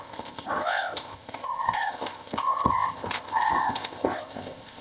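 Newborn puppy crying: about six short, high squeaky mewing calls, some arching up and down, others falling, with a few soft clicks between them.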